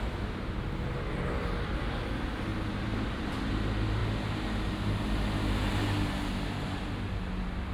Xida Rd., East Dist., Hsinchu City - Traffic Sound
Below is the traffic underground channel, Traffic Sound